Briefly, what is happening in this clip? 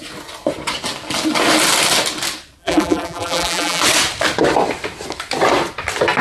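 A LEGO set's cardboard box and plastic parts bags being handled and opened by hand: scattered clicks and taps.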